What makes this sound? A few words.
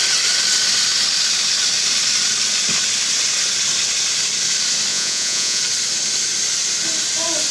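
toy train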